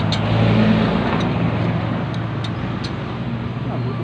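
A steady motor drone with a low hum, loudest in the first second and easing slightly after, with a few faint light clicks over it.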